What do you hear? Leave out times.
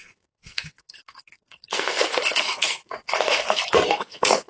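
Whey protein shake being made in a plastic shaker cup: a plastic scoop taps and knocks against the cup.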